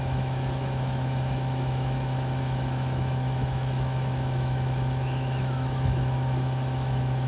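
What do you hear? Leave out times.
Honda 75 hp four-stroke outboard running steadily at towing speed, a constant drone over the rush of wind and water.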